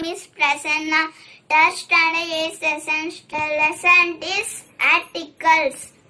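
A young boy singing in short phrases, with held notes and brief gaps between them.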